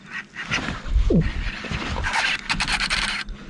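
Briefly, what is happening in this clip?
Waterfowl calling, with long runs of short repeated calls.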